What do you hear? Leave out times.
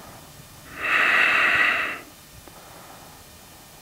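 A man's slow, deep breaths during a held yoga stretch.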